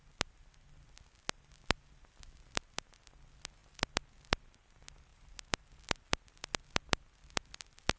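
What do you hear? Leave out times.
Irregular clicks and pops over a faint hiss and a low hum that comes and goes: surface noise of an old film soundtrack carrying no programme sound.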